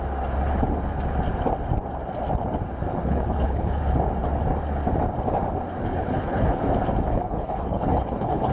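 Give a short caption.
Nissan GU Patrol's TD42 straight-six diesel engine running as the four-wheel drive is driven along a sandy dune track.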